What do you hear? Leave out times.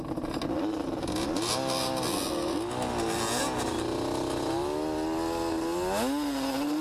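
Yamaha sport ATV's engine revving up and down over and over as it is ridden hard, its pitch climbing and dropping with each twist of the throttle.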